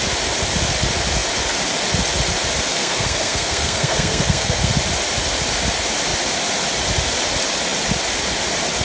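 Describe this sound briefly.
Thin waterfall pouring down a rock face and splashing onto the rocks below: a steady rushing hiss of falling water.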